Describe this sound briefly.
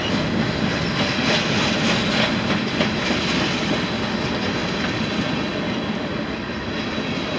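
Freight train of covered hoppers and tank cars rolling across a steel railway bridge.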